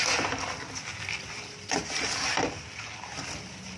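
Wooden spatula stirring and turning thin slices of fresh ginger and sugar in a metal wok, a soft scraping with a few sharp knocks of the spatula against the pan, about two seconds in and again shortly after. The stirring is meant to melt the sugar over the heat.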